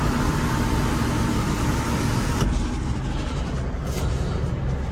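Power sunroof motor of a Cadillac CTS running with a faint steady whine and hiss that cuts off about halfway through, over a steady low hum in the car's cabin.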